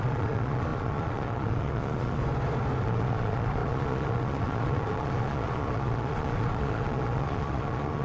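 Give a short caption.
Inside the cab of an EMD GT46MAC (WDG4D) diesel locomotive under way: its 16-cylinder 710 two-stroke turbocharged engine and running gear keep up a loud, steady drone, with a few steady whining tones over it.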